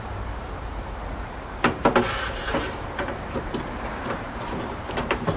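A loose door window glass being lowered into a pickup's rear door, knocking lightly against the door frame a few times, with a short scrape about two seconds in.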